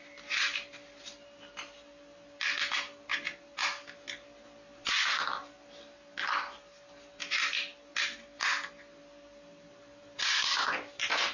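Plastic ball-bullet toy pistol being handled, cocked and fired, giving clusters of sharp plastic clicks and snaps every second or two.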